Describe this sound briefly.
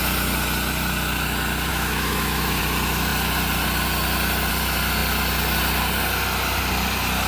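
Small gasoline engine of a portable band sawmill running steadily at speed while sawing.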